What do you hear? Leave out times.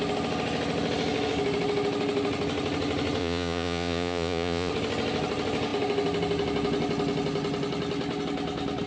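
Single-cylinder diesel pump engine running steadily with an even, rapid chugging beat, its rocker cover off.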